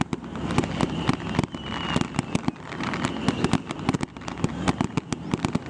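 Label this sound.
fireworks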